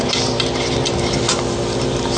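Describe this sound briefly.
Welsh corgi licking an empty green plastic slow-feeder bowl: wet tongue laps with irregular small clicks and knocks against the plastic. She keeps licking the already-clean bowl because she is still hungry on a reduced diet.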